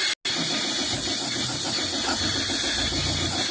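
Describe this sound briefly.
Steady hissing.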